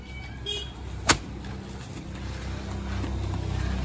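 A steady low engine-like hum, with a single sharp crack a little over a second in.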